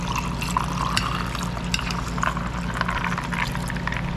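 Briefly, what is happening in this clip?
Orange juice being poured into a glass.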